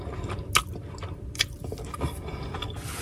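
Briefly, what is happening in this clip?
A person biting into and chewing a soft pita taco filled with sautéed vegetables and hummus: quiet, wet chewing with a few small sharp clicks of the mouth.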